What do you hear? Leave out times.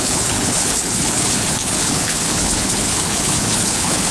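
Rain falling steadily on wet pavement, an even, constant hiss.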